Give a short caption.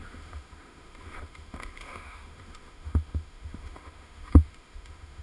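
Ski touring uphill in a skin track: skis sliding through snow and poles planting, heard as irregular scuffs and knocks with a low rumble of camera handling noise.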